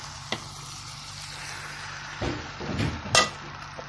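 Macaroni and noodles sizzling in a hot metal pan as a wooden spatula stirs and tosses them. There is a light tap about half a second in and a sharp knock of the spatula against the pan a little after three seconds.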